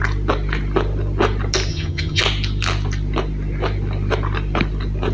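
Close-miked chewing of a mouthful of rice and curry, with crunchy bites and wet mouth clicks coming thick and fast for the first three seconds and more sparsely after; the loudest crunch is about halfway through.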